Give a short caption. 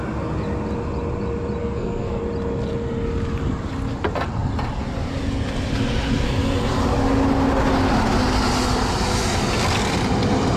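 Roadside motor traffic: a vehicle engine runs steadily with a low hum.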